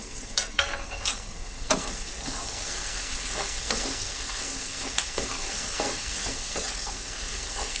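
Pork belly and onions sizzling in a nonstick wok, stirred with a wooden spatula: a steady frying hiss with a scrape or knock of the spatula every half second or so, a quick cluster of them about half a second in.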